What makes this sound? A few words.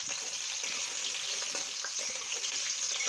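frying food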